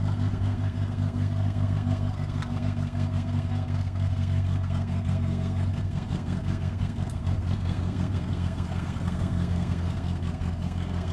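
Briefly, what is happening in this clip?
Toyota Starlet KP61's four-cylinder engine heard from inside the cabin, loud through an exhaust still waiting for its muffler.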